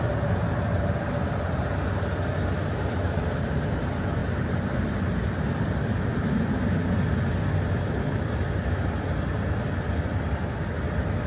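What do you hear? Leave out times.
Steady low rumble of road traffic in the open air.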